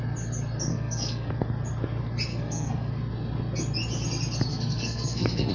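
Lovebirds giving high, squeaky chirps while eating from a spoon, in quick short calls that crowd into a fast run about three and a half seconds in. A few faint taps, and a steady low hum underneath.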